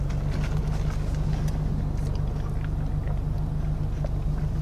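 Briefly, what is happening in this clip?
A plastic straw pushed down through the domed lid of an iced latte cup.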